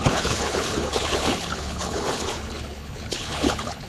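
Pond water splashing and dripping as a wet cast net is hauled up out of the water, with irregular surges of splashing as a large fish thrashes in the net near the end.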